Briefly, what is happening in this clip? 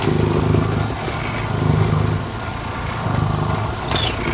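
A ginger-and-white domestic cat purring in steady rhythmic cycles while it rubs against a person's trouser legs, with faint fabric rustles.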